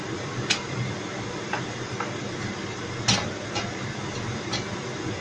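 Steady low rumble of a gas hob burner heating an oiled wok, with several light clicks and knocks as a plastic oil bottle and its cap are handled and set down on the counter, the sharpest a little past the middle.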